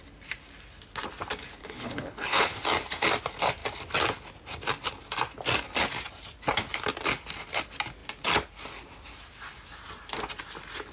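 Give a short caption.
Embossed eco-dyed paper torn by hand and rustled.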